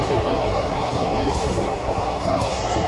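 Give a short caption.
Indian Railways express passenger coaches rolling past at speed, wheels clattering over the rail joints with a steady rumble.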